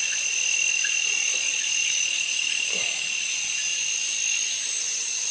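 Night insects in tropical forest chirring steadily: a continuous high-pitched ringing held at two steady pitches.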